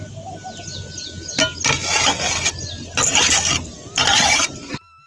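Metal spatula scraping and stirring a thick dal and chilli mixture in a metal kadhai, in a few short bursts of scraping about one and a half, three and four seconds in. The scraping cuts off abruptly near the end.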